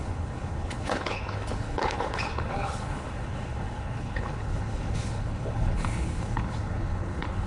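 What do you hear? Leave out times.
Tennis balls struck by rackets during serve practice on a hard court.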